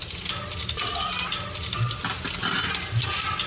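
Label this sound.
water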